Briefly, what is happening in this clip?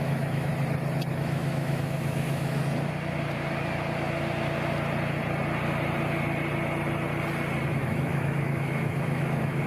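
An engine running steadily, a continuous low hum with overtones that shifts slightly in pitch a few times.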